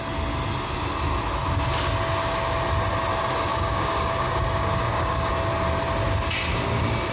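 Steady electrical-machine hum with a constant mid-pitched whine from running bench equipment, and two brief rustles about one and a half and six and a half seconds in.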